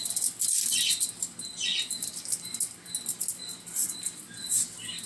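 Aluminium foil crinkling and rustling in irregular, quiet crackles as hands fold a chapati wrap on it.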